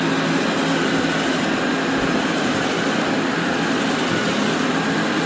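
Robot vacuum cleaner running steadily as it moves across a tile floor: an even motor-and-fan whir with a hiss.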